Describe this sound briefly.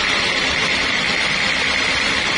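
Band sawmill blade sawing lengthwise through a thick acacia log, with its motor driving the blade: a steady high whine over a dense hiss.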